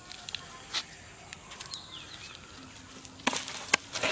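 A live fish slapping and thrashing in a plastic bucket: a few sharp knocks and slaps about three and a half seconds in, after scattered small handling clicks.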